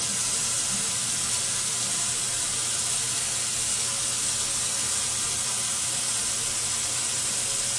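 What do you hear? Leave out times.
Lab faucet running steadily into a sink through a water aspirator, the water flow pulling vacuum on a Buchner funnel's side-arm flask.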